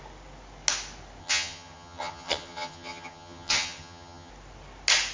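A laptop keyboard's plastic clicking and cracking as it is flexed and forced off the top case of an Asus Eee PC Seashell, where it is still stuck. About half a dozen sharp, separate clicks, the loudest about five seconds in.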